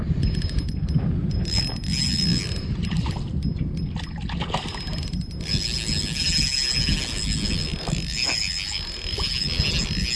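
A hooked trout splashing at the water's surface while a Shimano 1000-series spinning reel is wound in, with runs of quick ticking from the reel in the first half.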